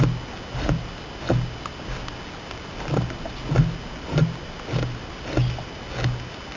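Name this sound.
hide scraping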